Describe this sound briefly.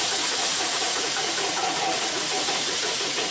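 Breakfast hash of diced potatoes sizzling steadily in a frying pan on the stove.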